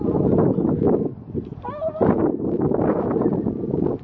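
Wind rumbling on the microphone, with a short, high, wavering voice-like call about two seconds in.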